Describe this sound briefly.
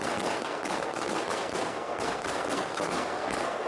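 Ten Helios Reno consumer firework batteries, each lit at both fuses, firing together: a dense, unbroken run of launches and crackling bursts.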